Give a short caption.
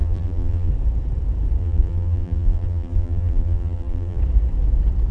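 Car driving on a paved road, heard from inside the cabin: a steady low rumble of engine and tyres.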